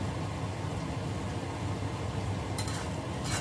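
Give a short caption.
Fish simmering in a sweet soy-sauce braise in a frying pan on a gas stove, a steady low noise. A spatula stirs it.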